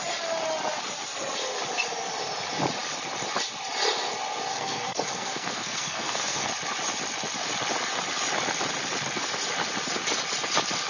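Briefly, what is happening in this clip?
Wood lathe running with a hand-held turning chisel cutting a spinning wooden cup blank: a steady motor whine under the hiss and scraping of the tool shaving the wood.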